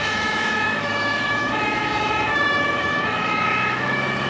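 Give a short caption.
German emergency vehicles' two-tone sirens (Martinshorn) alternating between two pitches.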